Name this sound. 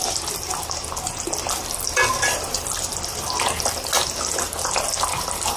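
boiling gravy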